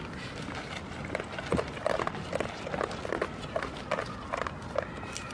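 Goats' hooves clattering in irregular sharp knocks, a few a second, as the goats move about on a hard surface.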